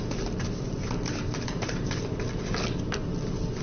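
Tarot cards being handled and shuffled, a run of light card clicks and flicks, with a card laid down on the spread.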